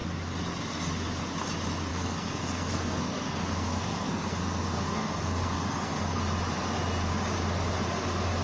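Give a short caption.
GY4LZ-1.0 crawler combine harvester running at working speed while harvesting wheat: a loud, steady engine drone with the rushing noise of the threshing machinery.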